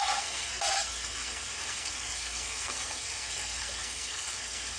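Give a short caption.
Food sizzling and frying in a wok over a gas burner while it is stirred with a metal spatula.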